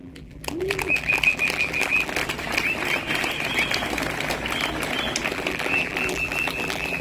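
Crowd clapping, starting about half a second in after a short lull, with a high whistle blown over it in short runs.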